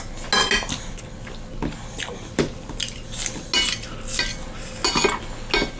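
Metal spoons clinking and scraping against ceramic plates during a meal: irregular sharp clinks and short scrapes, the loudest right at the start.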